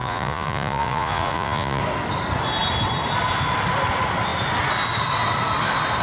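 Volleyball being played in a busy indoor hall: balls being struck and bouncing on the court over a steady din of voices, with a few short high squeaks or whistles around the middle.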